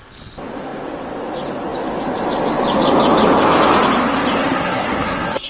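A vehicle passing close by: its noise swells to a peak a little past the middle and fades, then cuts off suddenly near the end. Small birds chirp in quick series over it and just after it.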